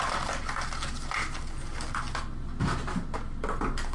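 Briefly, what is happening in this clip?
A cardboard hobby box of Upper Deck Black Diamond hockey cards being handled and opened, with scattered clicks and rustles.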